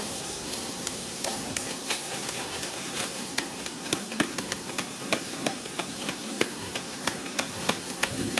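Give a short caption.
Baby macaque sucking on its fingers.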